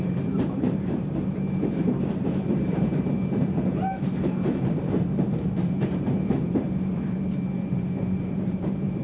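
Inside a moving electric suburban train carriage: a steady low hum and rumble, with scattered clicks from the wheels on the track.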